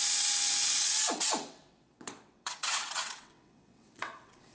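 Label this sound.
drill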